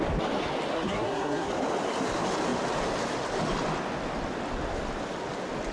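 River water rushing steadily through a concrete weir's sluice gates, a continuous even roar, with a little wind buffeting the microphone.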